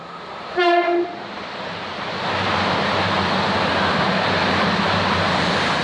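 A passing East Midlands Trains Class 222 Meridian diesel unit gives one short horn blast about half a second in. It then runs through the station at speed with a loud rushing noise over a low engine drone, easing off near the end.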